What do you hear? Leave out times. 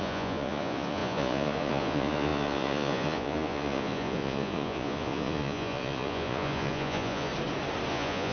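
Autorack freight cars of a passing freight train rolling by close up: a steady rumble and clatter of steel wheels on the rails.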